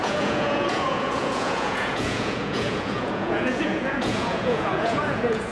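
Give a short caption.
Indistinct voices of players echoing around an indoor ball hockey rink, with scattered sharp knocks of sticks and ball on the sport-tile floor and boards, and a few short high squeaks.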